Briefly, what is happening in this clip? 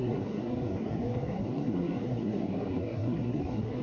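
Steady, low roar of jet airliner cabin noise in flight, heard from a window seat beside the engine: engine and airflow noise at an even level throughout.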